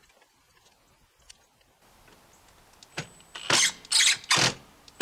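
Cordless drill-driver tightening a wire terminal screw, running in about five short bursts from about three seconds in as its clutch clicks at the set torque.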